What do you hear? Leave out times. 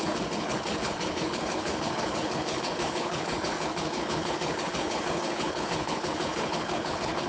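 CNY E960 computerized embroidery machine stitching a design, its needle running in a fast, even rhythm at a constant level.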